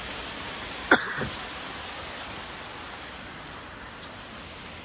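Steady ambient street noise with a single short, sharp sound about a second in, followed by a fainter, lower one.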